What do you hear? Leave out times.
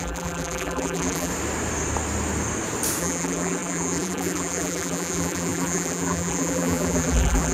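A steady high-pitched insect trill over a low background hum.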